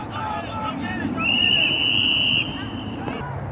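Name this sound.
whistle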